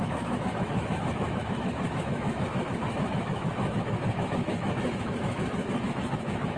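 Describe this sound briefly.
Rail wheels running over track heard from aboard a moving train: a steady rumble with a fast clatter.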